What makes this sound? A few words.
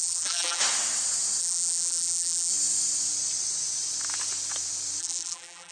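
gunshot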